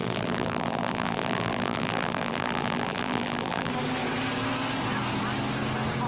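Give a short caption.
A pack of dirt-track stock cars racing, their engines running hard together. Several engine notes overlap and rise and fall as the cars go into and out of the turns.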